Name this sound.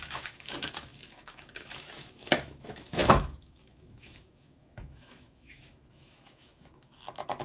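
plastic wrap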